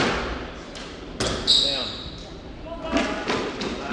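Squash ball struck by rackets and hitting the court walls: sharp, echoing cracks just after the start and again about a second and a half later. A high squeak of a shoe on the wooden court floor follows the second crack and lasts about half a second.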